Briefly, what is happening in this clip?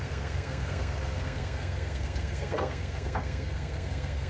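Belt-driven circular sawmill powered by a Case steam engine, running with a steady low rumble.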